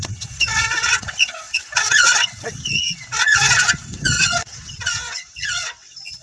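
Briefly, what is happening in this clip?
Birds calling.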